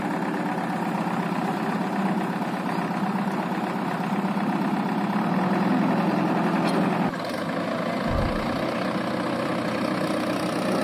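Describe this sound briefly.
Diesel engines of a backhoe loader and a Mahindra 575 DI tractor running steadily at idle while the loader works.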